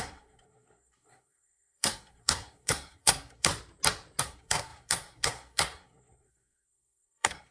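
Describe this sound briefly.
Hammer blows on a seal driver, driving a new seal into a John Deere 3300 combine's water pump housing. A single knock comes first.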